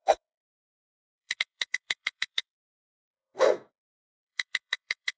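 Keypress clicks of a phone's on-screen keyboard: a quick run of eight taps, then a whoosh, then another steady run of taps, one per character typed into the login fields.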